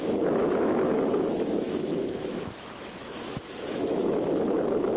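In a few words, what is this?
car horn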